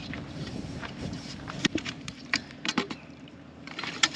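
Footsteps and handling on dry mangrove roots and pine straw: a dozen or so irregular light clicks and cracks, the sharpest near the end, over a faint steady background rumble.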